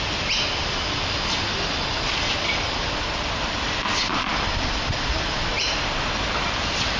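A tennis ball bounced a few times on a hard court before a serve, with a bird chirping briefly twice. Faint overall.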